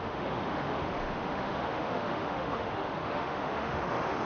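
Sea waves breaking and washing over shore rocks, a steady rushing wash, with some wind noise on the microphone.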